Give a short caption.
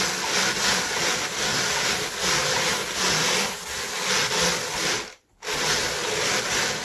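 Ashford drum carder running.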